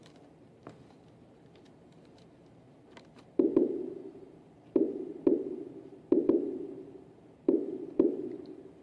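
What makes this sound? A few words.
electronic instrument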